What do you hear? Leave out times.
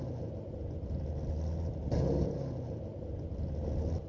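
Chevrolet Camaro accelerating hard.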